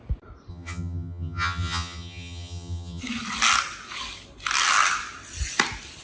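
Plastic toy trains and a toy car being handled, scraping and clattering on a foam play mat in several short, rough bursts with a few sharp clicks.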